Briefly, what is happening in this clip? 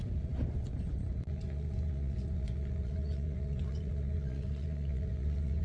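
A fishing boat's engine running steadily, a low hum.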